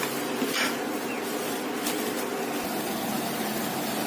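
A steady low background hum, with one sharp click or knock about three-quarters of a second in.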